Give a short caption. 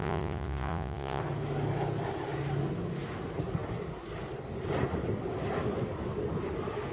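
Boeing B-17G Flying Fortress flying past.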